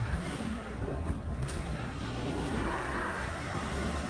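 Outdoor background noise: a steady low rumble with faint voices in it.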